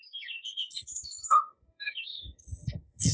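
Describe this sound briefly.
Tui singing a rapid, varied string of short whistles, gliding notes and clicks, with several low thumps in between.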